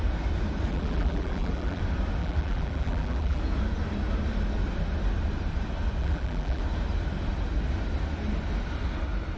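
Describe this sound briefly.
A train passing close by.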